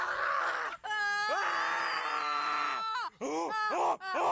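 A boy screaming: a rough scream, then a long held yell, then near the end a quick run of short wailing cries.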